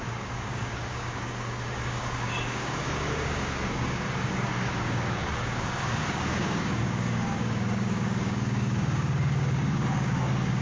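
Street traffic passing: a steady low engine hum from cars, a jeepney and motorcycles, growing louder over the last few seconds.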